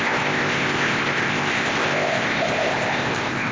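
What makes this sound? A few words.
crowd applause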